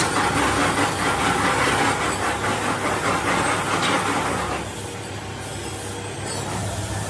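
Workshop machinery running: a loud, grainy hiss-like noise that drops off about four and a half seconds in, leaving a steady low machine hum.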